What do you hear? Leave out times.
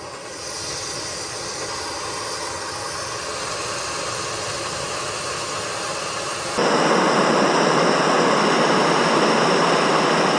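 A backpacking gas canister stove lit with a single sharp click, after which its burner hisses steadily.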